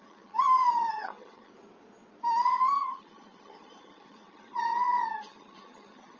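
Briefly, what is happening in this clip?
Alexandrine parakeet calling.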